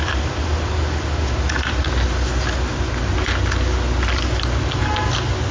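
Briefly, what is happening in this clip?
Hard plastic toy truck and trailer being handled: irregular light clicks and taps of plastic parts and wheels knocking together, a few sharper than the rest, over a low steady hum.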